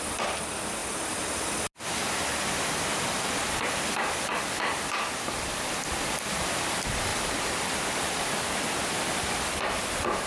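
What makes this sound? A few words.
hammer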